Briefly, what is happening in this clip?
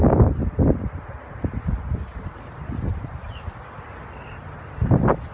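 Wind gusting on the microphone in uneven bursts, with sunflower leaves rustling.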